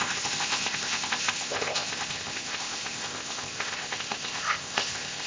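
Spent bonito flakes in a soy and mirin glaze sizzling in a frying pan as the liquid cooks nearly dry: a steady hiss with many small pops, while wooden chopsticks stir the mixture against the pan.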